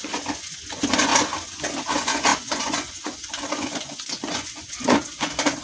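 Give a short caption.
Two hot dog sausages frying in hot oil in a frying pan, with irregular crackles and pops of spattering oil over a sizzle.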